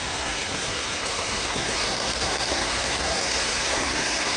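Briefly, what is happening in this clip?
An HO scale model freight train rolling past on sectional track.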